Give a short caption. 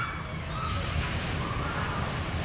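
Riders screaming as a log-flume boat plunges down the drop.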